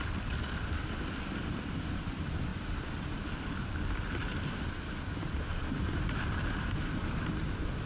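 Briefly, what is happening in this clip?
Dog sled gliding over packed snow: a steady hiss and rumble from the runners.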